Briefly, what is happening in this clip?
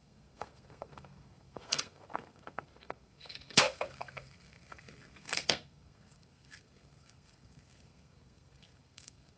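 Scissors snipping open a rubber balloon, with crinkling as the balloon is handled.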